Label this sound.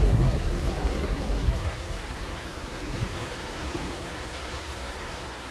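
thunderstorm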